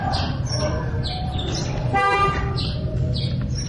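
A small bird chirping over and over, quick falling chirps about twice a second. About two seconds in, a horn toots once briefly and loudly.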